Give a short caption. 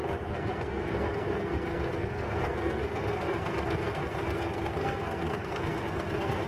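Class 31 diesel-electric locomotive 31128, with its English Electric V12 engine, pulling away with a train of coaches: a steady engine drone, with a whine that climbs in pitch as the train gathers speed.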